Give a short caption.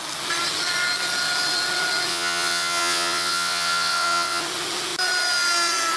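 A saw cutting wood in repeated passes.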